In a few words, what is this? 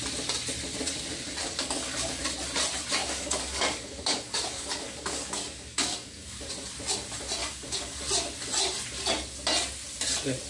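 frying food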